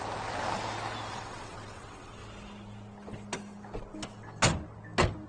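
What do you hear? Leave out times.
A rushing noise swells and fades over a steady low hum.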